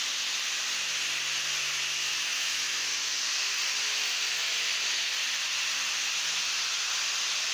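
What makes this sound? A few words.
hiss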